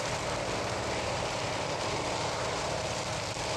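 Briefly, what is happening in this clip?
Saw palmetto head fire burning with a steady rush and occasional sharp crackles, over the steady hum of an idling fire engine.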